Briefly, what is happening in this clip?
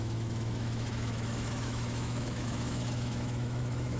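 Snowmobile engine running steadily under way, heard from on board, a strong steady engine note over a broad hiss.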